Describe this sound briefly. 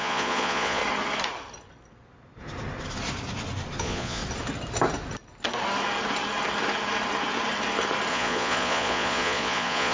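Electric hand mixer whipping egg whites and sugar into meringue.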